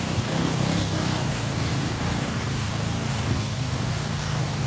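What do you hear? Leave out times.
ATV engine running steadily under load while its tyres churn and splash through deep mud and water, driving the quad out of a flooded bog.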